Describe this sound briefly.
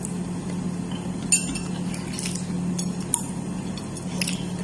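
Eating sounds.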